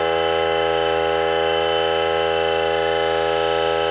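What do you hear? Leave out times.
Ryobi 18V ONE+ cordless air compressor's motor and pump running with a steady, even drone, switched on automatically because tank pressure fell below about 90 psi, refilling the tank from about 80-85 psi toward its 120 psi cut-out.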